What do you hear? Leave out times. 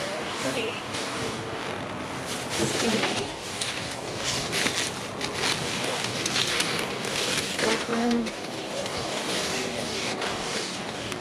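Plastic trash bags, bubble wrap and cardboard boxes being rummaged through by hand in a metal dumpster: continuous crinkling and rustling with occasional louder crackles.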